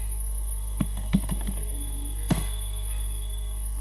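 Computer keyboard keys clicking as a short command is typed: a quick run of key presses, then one sharp key press about halfway through. Under it runs a steady electrical hum with a faint high whine.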